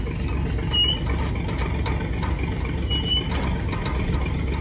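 Crane engine running steadily under load as it hoists equipment out of the hatch, a constant low rumble, with a few short high squeaks over it.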